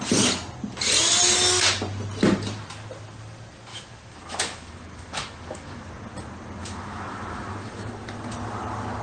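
Power drill run in two short bursts, its motor pitch rising and falling, in the first two seconds. A sharp click follows, then a few lighter clicks over a faint steady hum.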